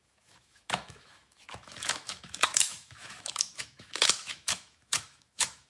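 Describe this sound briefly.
Glossy metallic slime being pressed and kneaded by hand, with trapped air popping in sharp clicks.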